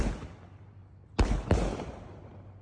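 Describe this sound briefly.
Consumer fireworks.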